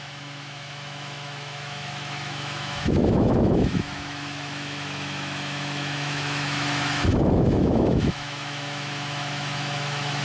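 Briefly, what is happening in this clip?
Holmes Blizzard oscillating table fan running with a steady motor hum.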